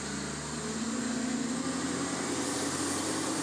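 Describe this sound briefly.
Caterpillar 966 wheel loader's diesel engine running under work, its pitch rising and falling.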